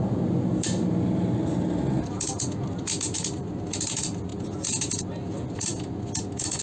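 Spring motor of a laser-cut wooden ROKR Cruiser motorcycle model being wound by hand: a ratchet in the wooden gearing clicks in short clusters. The clicking starts about two seconds in and comes in a cluster roughly every second.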